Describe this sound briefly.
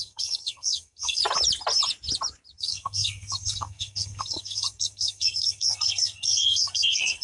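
Chicks peeping constantly in rapid, high-pitched calls, with a brooding hen clucking now and then.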